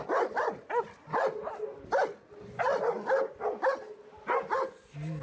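Dogs in a fight, a pit bull against a German shepherd, barking in rapid runs of short barks with brief pauses between them.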